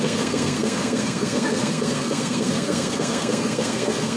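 Six-inch scale Burrell scenic showman's traction engine running under steam, its moving parts giving a steady, even clatter of about four knocks a second over a low steady tone.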